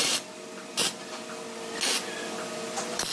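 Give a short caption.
Scattered short metal taps and clanks, about eight in all, as square steel tubing is fitted against a welded steel frame, over a steady machine hum.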